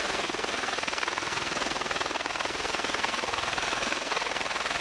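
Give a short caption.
Bell Boeing V-22 Osprey tiltrotor, its two Rolls-Royce T406 turboshaft engines and big rotors running loud and steady with a deep rumble beneath.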